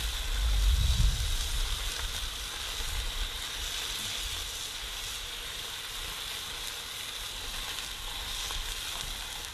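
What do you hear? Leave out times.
Steaks frying in butter in a cast iron skillet over a wood fire, a steady sizzle throughout. Low rumbles come and go a few times.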